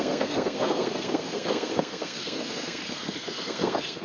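Hunslet quarry 0-4-0 saddle tank steam locomotive blowing off steam in a steady, loud hiss that falls away near the end.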